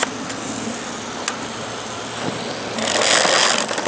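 Mamiya RZ67 Pro II medium-format camera being operated by hand: a single sharp click about one and a half seconds in, then a short scraping, ratcheting sound near the end.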